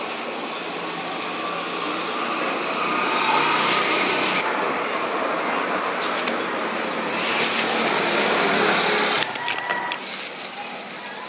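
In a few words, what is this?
noise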